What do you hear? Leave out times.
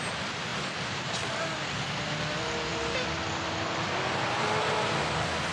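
Steady city traffic noise from trucks and cars.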